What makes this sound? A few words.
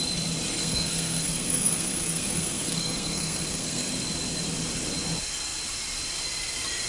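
running tap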